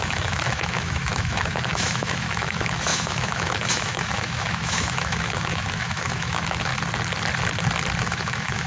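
Steady rain falling on the canal water: a dense patter of many small drops, with a few louder single drop hits scattered through.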